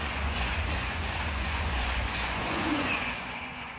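TGV Atlantique high-speed train running through a station at speed close by: a loud rush of air and wheel noise with a quick rhythmic clatter. It begins to fade a little after three seconds in as the train moves away.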